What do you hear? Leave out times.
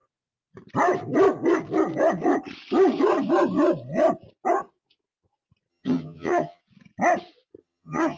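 Livestock guardian dog barking.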